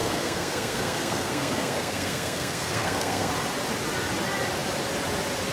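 A steady rushing noise, even and unbroken, with faint murmuring voices of other people in the background about halfway through.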